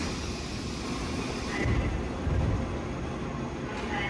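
Seoul Subway Line 5 electric train running through a tunnel, heard from inside the passenger car: a steady low rumble with hiss. About two seconds in come two louder low thuds less than a second apart.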